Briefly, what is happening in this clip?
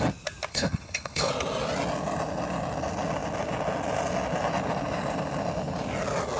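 Handheld gas torch.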